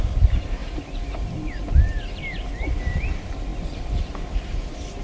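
African buffalo herd moving through the bush, with low thuds of hooves and bodies, and a few short chirping bird calls about one and a half to two and a half seconds in.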